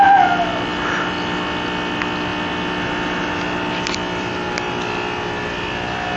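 A pug gives a short pitched vocal call, about a second long and falling slightly in pitch, at the start. After it there is a steady hum and a few faint clicks.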